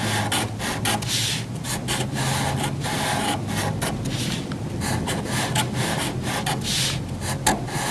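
A Sharpie felt-tip marker drawing on paper: faint, quick strokes of the tip rubbing across the sheet as zigzag lines are drawn.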